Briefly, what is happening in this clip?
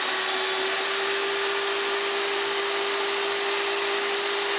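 Benchtop drill press running with a steady high whine while drilling pin holes through knife handle scales, the pitch dipping briefly now and then as the bit bites.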